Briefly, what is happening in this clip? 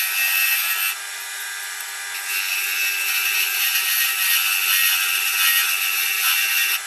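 Wood lathe spinning a celery wood pen blank while it is hand-sanded with sandpaper.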